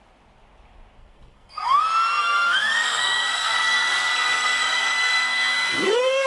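Flextail Gear Max Pump 2, a small rechargeable battery-powered air pump, switched on about one and a half seconds in. Its motor spins up with a rising whine, steps up in speed about a second later, then runs with a steady high whine and a rush of air.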